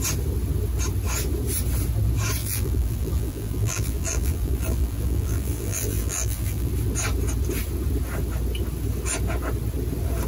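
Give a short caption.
Fine-tip ink pen scratching across sketchbook paper in short, irregular strokes, some in quick runs, some with pauses between. A faint steady low hum lies underneath.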